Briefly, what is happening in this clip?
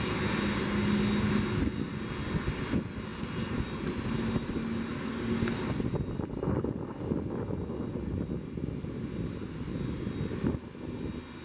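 Airbus Beluga ST's twin General Electric CF6-80C2 turbofans running at low taxi power as the aircraft taxis.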